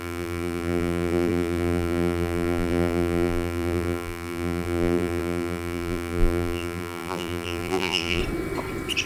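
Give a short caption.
Outdoor tennis-court ambience: a low murmur of distant voices.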